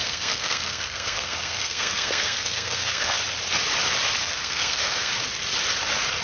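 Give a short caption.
Hands in thin plastic gloves mixing a sticky shredded-banana and flour batter in a metal bowl, with steady crinkling and rustling of the plastic and soft squishing of the batter.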